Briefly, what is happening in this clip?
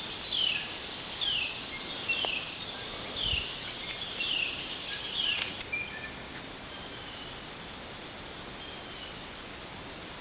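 Woodland ambience: a steady high insect drone.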